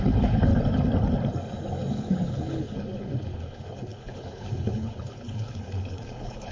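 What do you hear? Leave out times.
Scuba regulator exhaust bubbles heard underwater.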